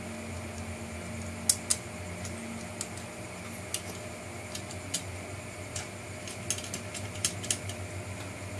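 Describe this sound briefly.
Light, irregular clicks and taps of hard plastic parts as MN D90 RC truck inner fender liners are handled and pressed onto the chassis frame, about a dozen over the stretch. A steady hum runs underneath.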